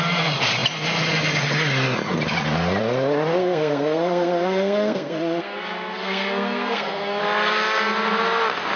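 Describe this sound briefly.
Rally cars driven flat out on a stage, one after another. Their engines climb in pitch through the gears with quick upshifts, and one note falls as a car passes close by.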